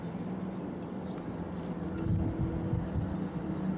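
Small, irregular metallic clicks and ticks from the Reyrolle TJV protection relay's mechanism as its hand-worked lever, geared to the induction disc, moves the trip linkage toward the contacts. A low steady hum runs underneath, with a couple of dull low thumps about two and three seconds in.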